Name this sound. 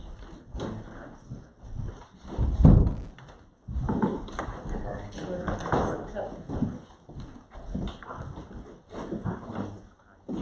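voices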